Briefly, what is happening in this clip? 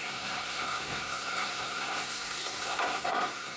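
Pork frying in a pan on the stove: a steady sizzle.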